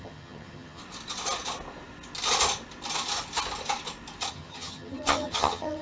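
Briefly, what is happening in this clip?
Kitchen clatter: dishes and utensils knocking and clinking on a counter as ingredients are gathered.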